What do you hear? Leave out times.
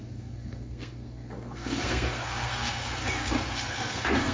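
Pancakes frying with a steady sizzle in a nonstick frying pan.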